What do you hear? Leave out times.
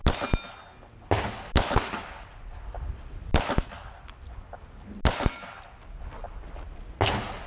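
Pistol shots fired at steel plates.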